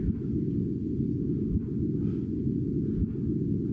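LIGO gravitational-wave signal GW150914, turned into audio and played through a loudspeaker: a steady low rumbling noise with three brief thumps about a second and a half apart. Each thump is the chirp of two black holes colliding, the ripple in space-time recorded by the detector.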